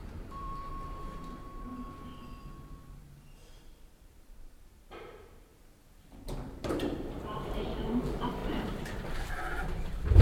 a second recording of the same elevator - now driving downwards
soundmap d - social ambiences and topographic field recordings
Wolfsburg, Germany